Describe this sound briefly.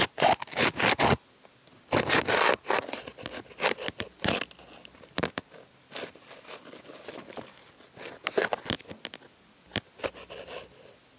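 Handling noise on a phone's microphone: cloth rubbing and scraping against it.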